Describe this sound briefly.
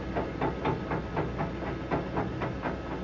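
Chinese diesel air heater starting up.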